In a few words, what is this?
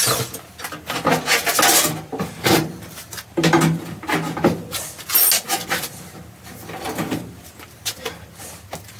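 angle grinder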